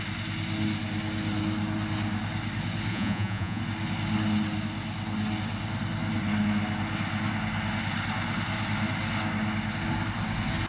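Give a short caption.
Fortschritt E 281C self-propelled forage harvester at work, its diesel engine running steadily under load while it chops grass and blows it into a trailer, with a Zetor tractor running alongside.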